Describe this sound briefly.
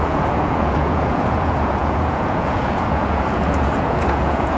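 Steady road traffic noise: a constant low rumble and hiss of passing vehicles.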